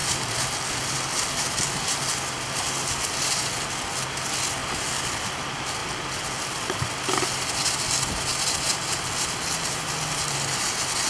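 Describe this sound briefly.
Plastic-gloved hands rubbing and squishing hair dye through wet hair, a dense fine crackling rustle that goes on throughout.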